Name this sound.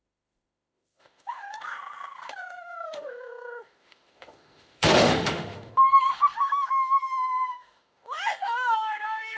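singing voice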